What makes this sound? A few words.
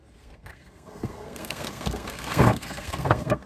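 plastic bag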